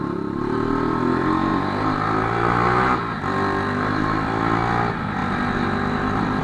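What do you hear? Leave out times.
Honda CG's single-cylinder four-stroke engine running under way, its pitch rising and falling with the throttle.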